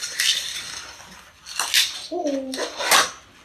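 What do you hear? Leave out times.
Inflated latex modelling balloon squeaking and rubbing as it is twisted by hand into a small lock bubble.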